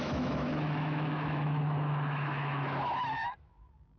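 A loud, steady rushing noise over a low hum, cut off suddenly about three and a half seconds in.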